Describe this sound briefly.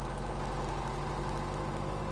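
Guimbal Cabri G2 helicopter's Lycoming O-360 four-cylinder piston engine running steadily with the main rotor turning, heard from the cockpit.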